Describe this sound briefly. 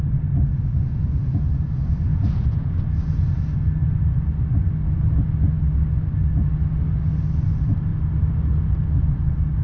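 Inside a moving VR electric commuter train: the carriage rumbles steadily on the rails under a constant low hum, with a few brief hisses now and then.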